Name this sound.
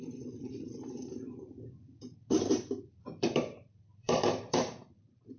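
cooking pot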